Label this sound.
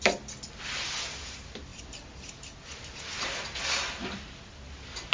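scissors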